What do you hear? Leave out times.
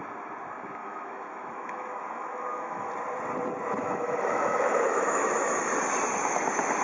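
Electric trains passing on the line.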